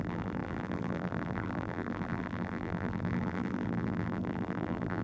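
Kansas City Southern and BNSF diesel-electric freight locomotives passing, their engines a steady low drone over the rumble of the train, growing a little louder about halfway through.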